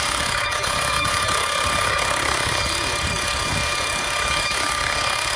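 Small hydrogen fuel-cell-powered unmanned helicopter hovering low. Its electric drive gives a steady high whine of several fixed tones over a low rumble from the rotor.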